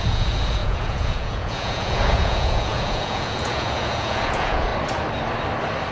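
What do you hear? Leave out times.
Battle tank rumbling as it drives along the road, its engine and tracks making a steady low drone.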